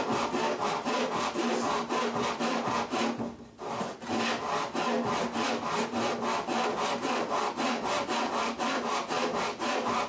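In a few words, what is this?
handsaw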